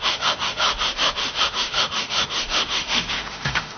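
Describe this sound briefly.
Hand bucksaw with a Bahco dry-wood blade cutting through a dead branch in quick, even push-and-pull strokes, each one a dry rasp.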